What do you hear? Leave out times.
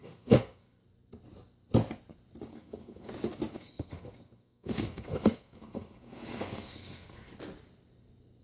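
Scissors cutting packing tape on a cardboard shipping box, with scattered snips, taps and rustles as the cardboard flaps are worked open.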